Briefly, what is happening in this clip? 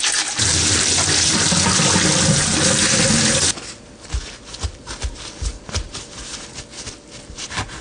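A lemon being scrubbed by gloved hand with baking soda and coarse salt over a stainless steel bowl, alternating with long stretches of a kitchen tap running and splashing into the bowl.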